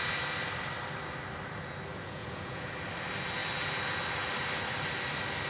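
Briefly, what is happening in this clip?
Claas Lexion 760 TerraTrac combine harvester running under harvest load, a steady mechanical noise with a high whine from the machinery.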